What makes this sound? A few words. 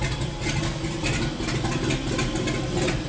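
car engine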